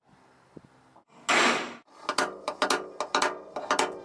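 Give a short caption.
Hammer blows from underneath against a pickup's steel bed wheel well, knocking the dents out.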